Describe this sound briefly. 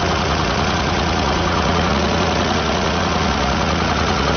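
Tractor front-end loader's engine idling steadily, its speed unchanged throughout.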